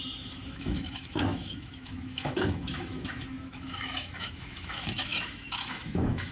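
Irregular clinks and knocks of hard objects being handled, five or so strikes spread unevenly, over a steady low hum that stops about halfway through.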